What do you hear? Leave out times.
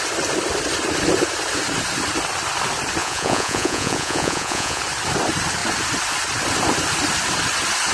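Fast stream water rushing and churning over a small drop, a steady whitewater rush with uneven surges.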